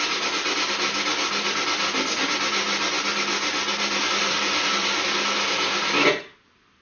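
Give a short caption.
P-SB7 spirit box sweeping through radio stations.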